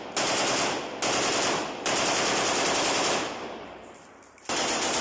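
AK-47 assault rifle firing on full automatic in long, rapid bursts, several strings back to back. After about a second's lull, a last burst comes near the end; each string trails off in echo.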